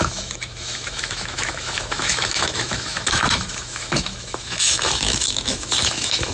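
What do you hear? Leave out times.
Thin plastic wrapping film crinkling and tearing as a toy capsule is unwrapped, with scattered sharp clicks and taps as the hard plastic capsule and paper insert are handled.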